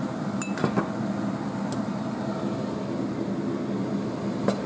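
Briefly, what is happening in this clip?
Wooden spoon stirring thick dhal in a stainless steel saucepan, with light clinks and knocks of the cookware.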